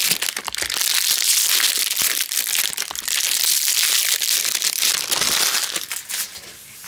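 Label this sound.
card pack wrapper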